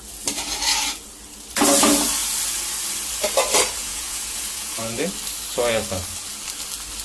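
Boiled pasta tipped into a hot kadai of fried onion-tomato masala: about one and a half seconds in it hits the pan with a sudden loud sizzle that slowly dies down, with scrapes of a metal perforated skimmer against the aluminium pan.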